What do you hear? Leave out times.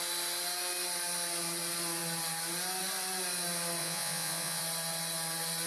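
Gas chainsaw running steadily under load, its chain cutting down into a large eucalyptus log in a vertical plunge cut through a homemade Alaskan chainsaw mill. The engine note holds steady, sagging briefly a few times as the cut loads it.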